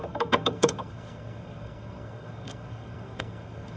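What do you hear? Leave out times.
Screwdriver and fingers working the wiring connectors and terminals inside a gas furnace's control compartment.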